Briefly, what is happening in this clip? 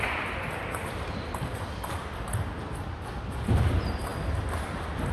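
Table tennis play in a large echoing hall.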